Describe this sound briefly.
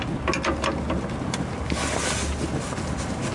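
A wrench clicking and scraping on the metal flare nut of a rear brake line fitting as it is worked loose. Underneath runs a steady low background vehicle hum.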